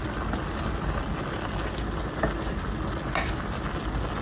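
Steady sizzling of oil frying the plov base under a layer of rice in the pan, with a sharp tap about three seconds in.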